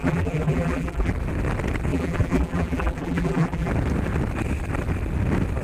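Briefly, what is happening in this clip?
Motorcycle riding over a cobblestone road: the engine runs under a steady rush of wind on the microphone, with many small ticks and knocks scattered throughout.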